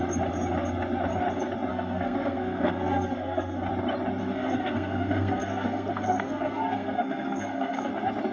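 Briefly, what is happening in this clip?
Caterpillar D6R XL crawler bulldozer's diesel engine running steadily as the dozer works across a slope, with intermittent high squeaks and clinks from its track running gear.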